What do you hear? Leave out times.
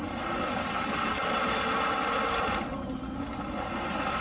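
Eureka PowerSpeed vacuum cleaner's motor running with a regular surge.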